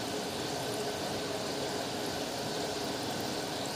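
Gulab jamun balls deep-frying in hot oil in an iron kadai, with a steady, even sizzle.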